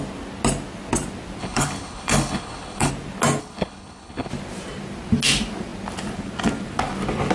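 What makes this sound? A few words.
whisk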